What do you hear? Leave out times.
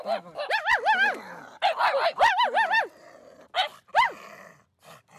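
Pug barking and yapping over and over in short, sharp bursts.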